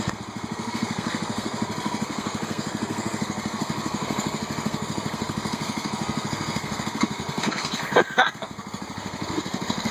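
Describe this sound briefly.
A racing lawnmower's small engine running steadily.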